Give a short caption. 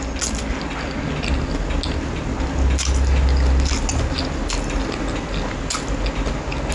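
A person eating spicy instant noodles: slurping noodles and chewing, with scattered light clicks of chopsticks against the plate.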